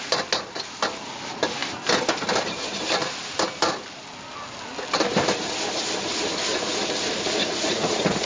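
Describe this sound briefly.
Stir-fried noodles sizzling in a wok over a high gas flame, with a metal ladle scraping and clanking against the wok in repeated sharp strikes.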